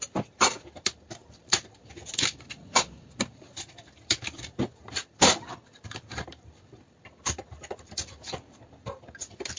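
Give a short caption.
Metal fluorescent-lamp ballasts being worked apart with pliers and other hand tools.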